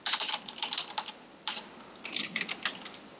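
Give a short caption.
Typing on a computer keyboard in a few short runs of quick keystrokes, editing a line of code.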